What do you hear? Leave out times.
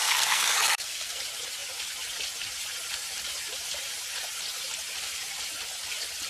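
Water from a small concrete waterfall trickling in thin streams over a ledge and splashing onto pebbles and into the pond.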